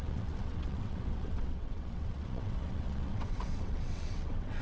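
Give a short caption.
Steady low rumble of a car's engine and tyres on a wet road, heard from inside the cabin while driving.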